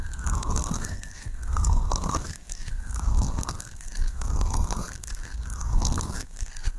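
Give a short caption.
Hand sounds close up on an ASMR microphone.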